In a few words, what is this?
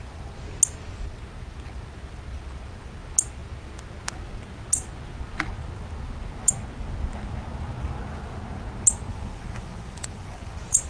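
cardinal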